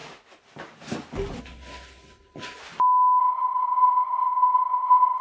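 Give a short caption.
A loud, steady 1 kHz test tone.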